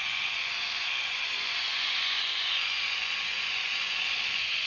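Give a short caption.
Corded electric epilator running with a steady, high-pitched buzz as it is passed over the back of the hand, wrist and forearm, pulling the hairs out at the root.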